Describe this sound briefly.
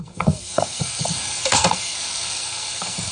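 Mesh coffee filter screen being cleaned by hand.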